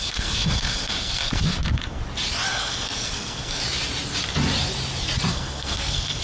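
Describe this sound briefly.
Aerosol spray can of self-etching primer hissing.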